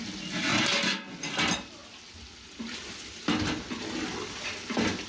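A wooden spoon stirring beef liver pieces in a large metal pot, scraping and knocking against the pot about four times.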